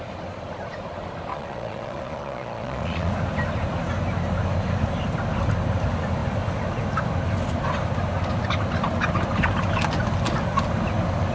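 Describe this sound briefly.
A large flock of broiler chickens, about 35 days old, calling in many short, scattered clucks over the steady drone of the closed-house barn's big exhaust fans.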